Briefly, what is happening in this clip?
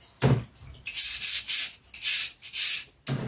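Bristle scrub brush scrubbing rust off a steel bayonet scabbard in short runs of quick back-and-forth strokes, with a few dull knocks between runs.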